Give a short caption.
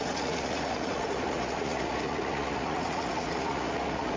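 Excavator-mounted hydraulic flail mower head running, its rotor chopping grass and reeds on a ditch bank, over the excavator's engine. A steady, dense mechanical clatter.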